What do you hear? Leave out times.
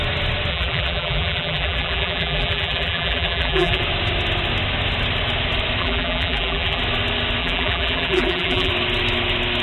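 John Deere 6920S tractor and Standen Vision XS potato harvester running steadily, a loud constant engine and machinery drone.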